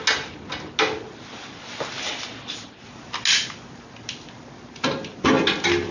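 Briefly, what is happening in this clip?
A string of irregular sharp clicks and clacks from hands working an old gas furnace's gas control valve knob and a long-reach lighter while relighting the pilot.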